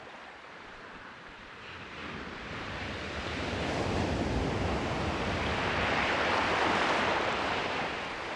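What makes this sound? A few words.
rushing noise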